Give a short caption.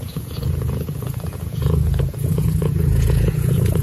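Mother cat purring steadily while nursing, a low rumble that rises and falls in waves. Mixed in are many small wet clicks of the kittens suckling and smacking their lips.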